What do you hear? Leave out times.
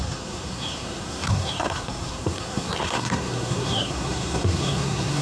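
Metal spoon stirring flour into a wet spiced batter in a mixing bowl, with irregular knocks and scrapes of the spoon against the bowl.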